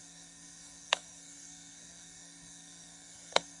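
Steady low electrical mains hum, with two sharp clicks about two and a half seconds apart.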